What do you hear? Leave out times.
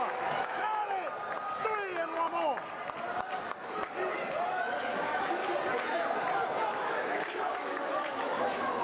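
Basketball game in a gym: a ball bouncing on the hardwood court, with chatter and shouts from players and spectators throughout, echoing in the hall.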